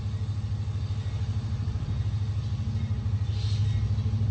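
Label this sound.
freight train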